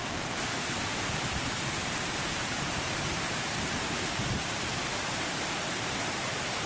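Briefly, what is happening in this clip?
Water pouring over a stepped weir, a steady, even rush with a strong hiss.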